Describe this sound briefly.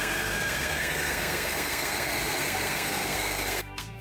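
Tefal food processor motor running steadily with a whine, its blade grinding a bowl of heated sesame seeds for tahini.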